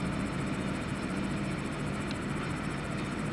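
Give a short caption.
TGM4 diesel-hydraulic shunting locomotive's diesel engine running as it moves slowly along the track.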